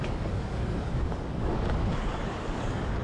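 Steady wind buffeting the microphone over the wash of heavy swell surging against a rock ledge.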